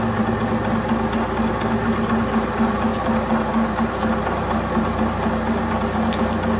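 Acraturn metal lathe running at low speed under power while the tool takes a light cut. A steady machine hum carries an even pulse from the slightly unbalanced workpiece, which is shaking the whole lathe a little.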